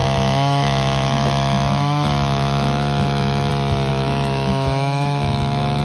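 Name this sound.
chainsaw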